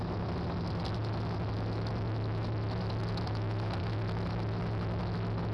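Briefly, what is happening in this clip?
Supercharged nitromethane Funny Car V8 idling: a very loud, steady, even drone with no revving.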